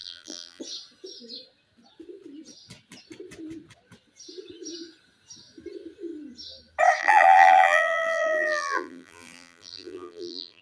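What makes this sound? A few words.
rooster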